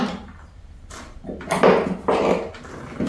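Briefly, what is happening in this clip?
Tools and objects being handled and shifted about.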